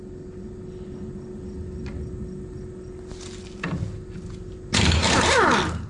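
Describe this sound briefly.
Pneumatic impact wrench hammering the lower sprocket nuts off a John Deere 444 corn head row unit.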